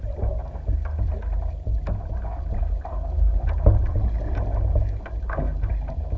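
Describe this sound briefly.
Water sloshing and churning around a camera mounted low on a capsized 49er skiff, heard muffled and partly underwater as a deep rumble.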